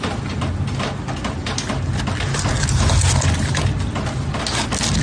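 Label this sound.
paper packaging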